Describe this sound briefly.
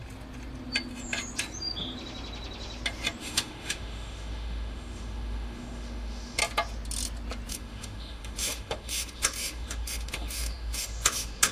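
Hand ratchet and socket working bolts loose on a Chevy V8 engine.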